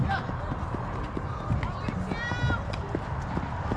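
Players' voices calling out across a softball field, with no words made out, and one loud, high-pitched yell about two and a half seconds in; short sharp knocks scattered through.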